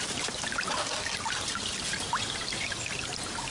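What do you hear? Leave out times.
Small stream trickling and babbling, with scattered small splashes and plops.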